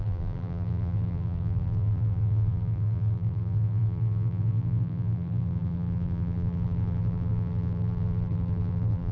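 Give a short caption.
Diesel engine of a semi truck under load with a heavy trailer, heard from inside the cab. It runs steadily.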